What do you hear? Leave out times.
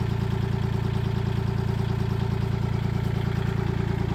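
Kubota compact tractor's diesel engine idling steadily.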